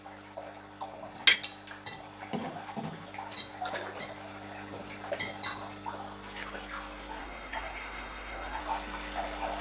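Light splashes at the surface of a large aquarium as big cichlids and arowanas snatch floating food, with a few sharp clinks, over a steady low hum.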